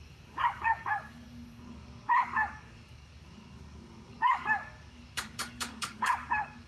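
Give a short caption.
Small dog barking at a deer with high, sharp barks in short bursts of one to three.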